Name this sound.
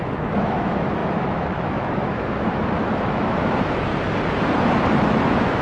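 wind noise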